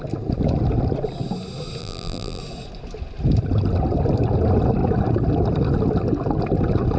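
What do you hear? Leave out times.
Scuba regulator breathing.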